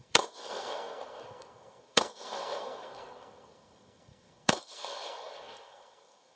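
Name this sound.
pistol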